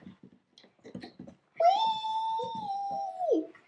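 Light plastic clicks and taps as a doll is set on a toy rocking horse. About halfway through, a child makes a long, high, steady vocal sound that falls in pitch as it ends.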